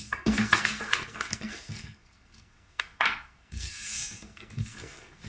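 Tarot cards being gathered up by hand and slid off a tabletop: a run of soft rustles and taps, with a sharp click and a short burst about three seconds in.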